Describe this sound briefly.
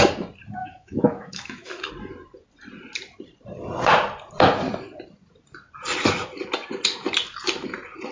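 A person eating fatty boiled meat by hand.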